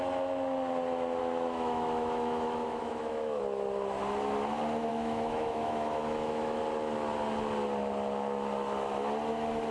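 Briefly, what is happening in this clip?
A 50 hp two-stroke outboard motor fitted with a water-jet unit, running steadily at speed and driving an inflatable boat through shallow water. The revs dip briefly and pick up again several times.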